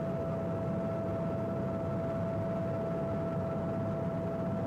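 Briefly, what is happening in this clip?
Helicopter in flight heard from inside the cabin.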